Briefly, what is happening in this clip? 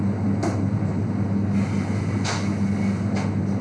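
Steady low mechanical hum of a restaurant kitchen's equipment and ventilation.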